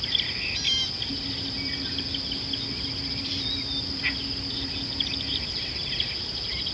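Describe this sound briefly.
Steady high-pitched insect drone under scattered bird calls.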